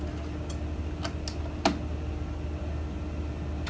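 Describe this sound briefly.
Epson XP-8500 photo printer's mechanism giving several faint, irregularly spaced clicks and ticks while starting a print job, before it pulls in the sheet, over a low steady hum.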